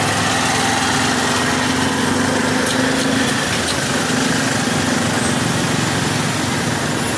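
An engine running steadily in the background: an even hum with one constant tone.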